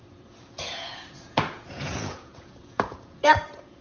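A person handling a phone on a floor after push-ups: two sharp knocks about a second and a half apart, with breathy rustling noise between them, and a short vocal grunt near the end.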